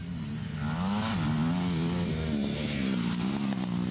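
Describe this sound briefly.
Motocross bike engines revving hard as riders race through corners and past the camera. The pitch climbs and drops again and again with throttle and gear changes, and at times more than one bike is heard at once.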